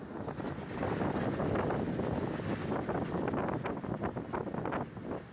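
Wind buffeting the phone's microphone in loud, irregular gusts.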